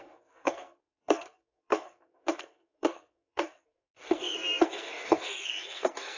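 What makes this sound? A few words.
hammer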